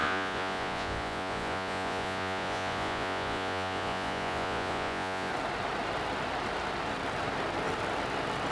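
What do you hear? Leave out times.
Steady room noise in a lecture hall: an even, unbroken hiss and rumble with no speech.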